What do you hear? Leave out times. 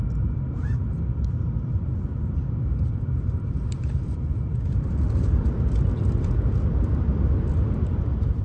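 Shinkansen bullet train running, a steady low rumble heard from inside the passenger car.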